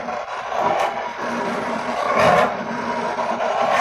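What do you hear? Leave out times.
A hand trowel scraping across a tabletop as it spreads a pool of epoxy resin.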